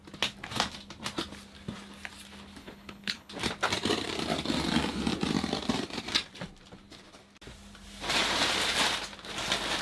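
Packing tape on a cardboard box being snipped and cut, a run of short clicks and snips, then a longer stretch of scraping on the tape and cardboard. About eight seconds in, crumpled newspaper packing rustles loudly as it is pulled out of the box.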